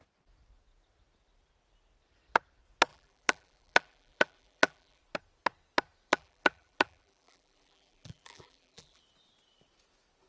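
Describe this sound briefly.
Wood being worked by hand for a raised camp bed: two short runs of rasping strokes.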